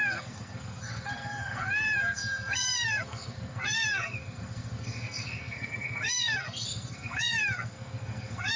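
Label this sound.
kitten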